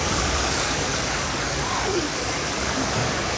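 Steady rush of whitewater rapids churning over rocks around a river-rapids raft.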